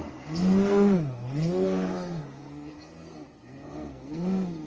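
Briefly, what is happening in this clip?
Electric motor and large propeller of a radio-controlled aerobatic plane (Dualsky GA8000 outrunner turning a 28x12 Xoar prop) buzzing, its pitch rising and falling repeatedly with the throttle through the manoeuvres.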